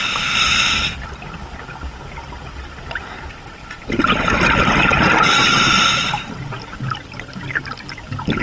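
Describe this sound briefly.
Scuba diver breathing through an open-circuit regulator underwater: about five long rushes of exhaled bubbles, with short high-pitched inhalation hisses from the regulator between them.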